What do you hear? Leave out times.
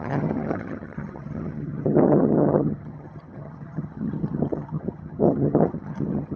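Scattered clicks and knocks from handling a fishing rod and line, with footsteps crunching on rocks and coral gravel.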